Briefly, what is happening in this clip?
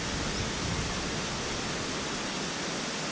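Steady wash of gentle sea water lapping against a rocky shore and seawall, a continuous even hiss with no distinct events.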